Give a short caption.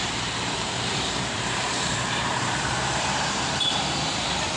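Road traffic on a steep, wet mountain hairpin: motorcycle and car engines running as they pass close by.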